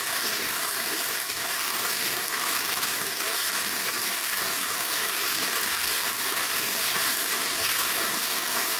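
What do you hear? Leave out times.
Spring water falling in a thin stream into a small icy pool, splashing with a steady, even hiss.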